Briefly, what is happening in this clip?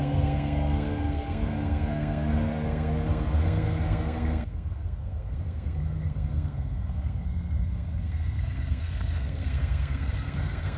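Engines of classic rally cars running.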